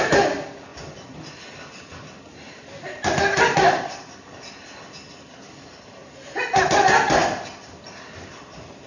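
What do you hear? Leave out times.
Gloved punches landing on a hanging heavy bag in quick combinations.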